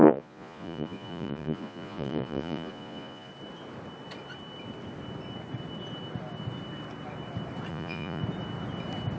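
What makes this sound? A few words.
wind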